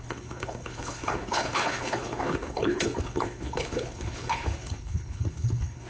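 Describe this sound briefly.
Oil running out of a hydrostatic transaxle's filter port into a plastic drain pan as the spin-on filter is unscrewed by hand.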